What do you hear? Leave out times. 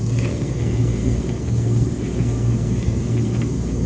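Room tone: a steady low hum with faint scattered clicks.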